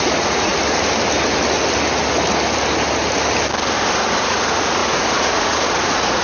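Steady rush of a flowing river, an even hiss that does not change.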